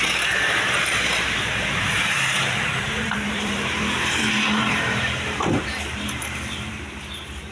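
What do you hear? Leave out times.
Road traffic: several vehicles passing one after another, each swelling and fading away.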